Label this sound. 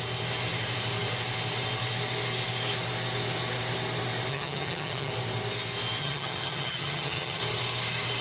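power saw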